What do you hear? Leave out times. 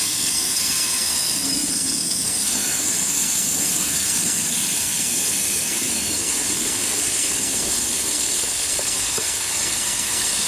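Freight train cars rolling past, a steady rumble of wheels on rail with high-pitched wheel squeal, several thin tones that slowly slide in pitch.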